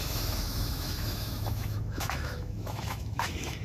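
Footsteps on concrete with a few faint clicks, over a steady low hum.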